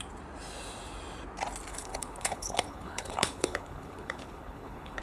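Plastic yogurt-cup packaging being handled: a brief crinkling rustle about half a second in, then a run of sharp clicks and taps, thinning out towards the end.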